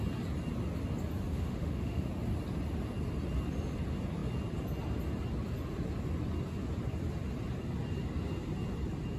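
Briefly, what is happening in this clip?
Steady low rumble of a New York City subway train running, with a faint high whine coming and going.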